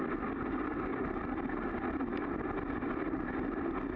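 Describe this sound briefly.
Steady rushing noise of a dog sled travelling over snow: the sled's runners sliding and wind against a camera in a waterproof case, which muffles it.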